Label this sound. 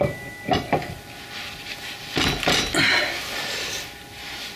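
brake drum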